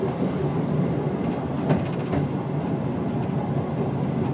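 Double-deck electric tram running along its track, with a steady rumble of wheels on rail. A few sharp clicks come about two seconds in.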